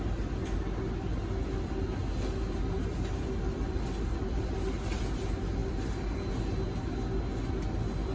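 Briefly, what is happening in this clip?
Steady hum and hiss inside a Kawasaki & CRRC Sifang C151C metro car standing at a platform with its doors open, its onboard equipment running at rest, with a faint steady whine.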